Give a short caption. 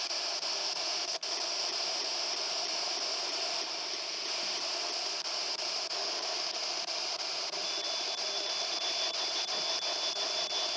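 Handheld radio used as a spirit box, sweeping rapidly through stations and giving out loud, steady static hiss.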